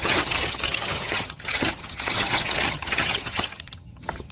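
Clear plastic bag crinkling and crackling as a T-shirt is pulled out of it, dying down about three and a half seconds in.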